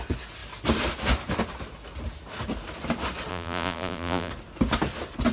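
Scrap cardboard being handled and pushed into the top of a packed cardboard box: irregular rustles, scrapes and light knocks.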